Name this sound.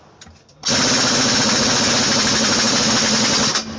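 impact wrench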